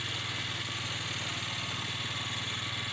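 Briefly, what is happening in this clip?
Engine of a small farm vehicle running steadily while it drives along, a low, even drone with a fast firing beat.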